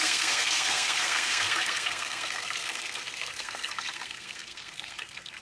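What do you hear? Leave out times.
Water gushing out of a central-heating radiator being flushed with a hose, splashing into a plastic bucket full of black sludgy water.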